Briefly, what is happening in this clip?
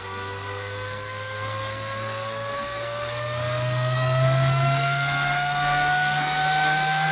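Dell PowerEdge R710 server fan spinning up under a fan controller: a whine with rushing air that rises in pitch and grows louder, levels off.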